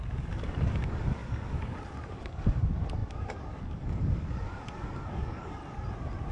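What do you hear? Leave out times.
Wind buffeting the microphone and uneven tyre and trail rumble from a mountain bike riding a race stage at speed, with a faint wavering whine and a few sharp clicks and rattles.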